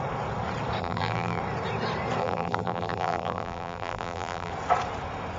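Outdoor ambience: a steady hiss with a few faint bird calls, and a soft click at the start and another about four and a half seconds in.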